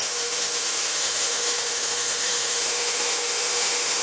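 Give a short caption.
Arc welder running a continuous bead, a steady hiss with a faint steady hum, as an end cap is welded onto the steel smoker tank.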